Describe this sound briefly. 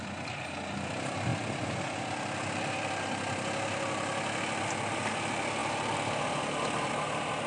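John Deere tractor's diesel engine running steadily under load while pulling a rotary tiller through soil.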